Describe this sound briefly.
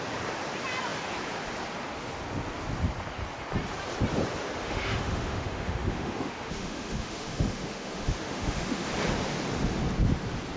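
Ocean surf washing onto a sandy beach, with wind gusting on the microphone.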